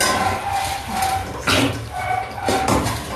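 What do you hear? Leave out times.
Stainless steel food bowls clanking and ringing as Rottweiler puppies eat from them, their muzzles knocking the metal bowls against the board and floor.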